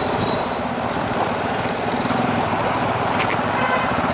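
TVS Apache 160 motorcycle engine running steadily at low speed, mixed with wind and road noise. A short sharp click about three and a half seconds in.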